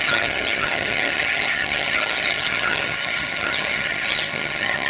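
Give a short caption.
Birds chirping and singing continuously, with a faint steady drone underneath.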